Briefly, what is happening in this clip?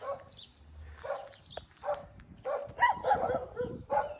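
Dogs barking over and over, in quick irregular runs of short barks.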